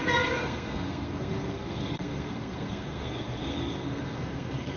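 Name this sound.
vehicle horn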